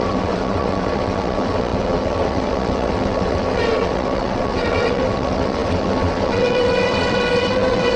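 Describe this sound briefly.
Diesel-hydraulic shunting locomotive LDH 80-0532-4 running steadily.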